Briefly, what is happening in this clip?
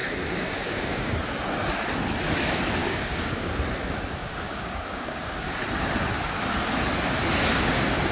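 Ocean surf breaking and washing up a sandy beach, the rush of water swelling and easing as each wave comes in, with wind buffeting the microphone.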